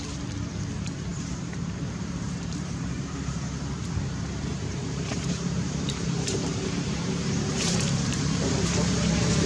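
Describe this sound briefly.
A motor vehicle engine, likely a motorbike, passing on the road behind.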